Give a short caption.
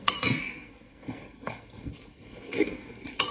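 Scattered light clinks and taps of cutlery and dishes, a few of them ringing briefly.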